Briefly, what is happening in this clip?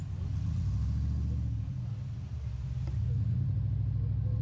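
Jeep Comanche off-road truck's engine running loudly under load, revving up and down as it crawls the trail.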